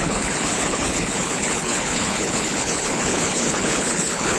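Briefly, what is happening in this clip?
Several rapier power looms running together, their mechanisms merging into a loud, steady mechanical noise with no breaks.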